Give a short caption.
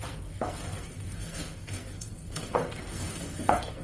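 Scattered light knocks and clicks of someone moving about a room.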